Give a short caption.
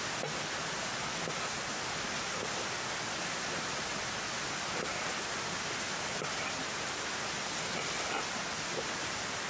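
Kitchen knife slicing raw meat on a wooden cutting board: scattered knocks of the blade on the board.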